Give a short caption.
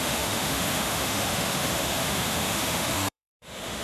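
Steady rush of waterfalls cascading into a lake.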